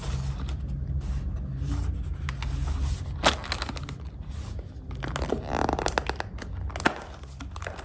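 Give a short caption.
Snack packaging being handled and opened: a Meiji Hello Panda cardboard box is torn open and its foil inner bag is crinkled and torn, in an irregular run of sharp crackles, clicks and rustles over a steady low hum.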